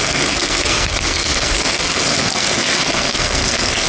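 Chopped onion and spice paste frying in hot oil in a metal kadai: a steady sizzle with fine crackles throughout, and a single sharp knock about a second in.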